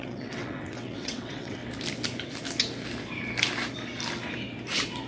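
Close-up eating sounds: scattered wet mouth clicks and smacks from chewing and licking fingers, irregular and sharp, with a few louder ones about one and a half to three and a half seconds in and again near the end.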